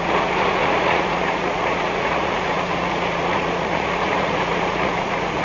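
Audience applauding steadily in an arena, a dense even crackle of many hands clapping, over a constant low hum in the old broadcast recording.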